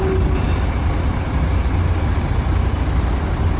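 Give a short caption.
Heavy diesel dump trucks and excavators running, a steady low rumble.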